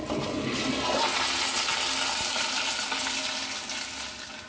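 Tankless commercial toilet with a flushometer valve flushing: a sudden, loud rush of water that starts abruptly, peaks about a second in, and tapers off near the end as the flush finishes.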